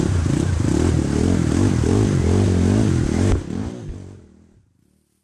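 Dirt bike engine running and revving up and down as the bike is ridden through a shallow stream, with splashing water. About three seconds in, the whole sound drops off sharply and fades to near silence.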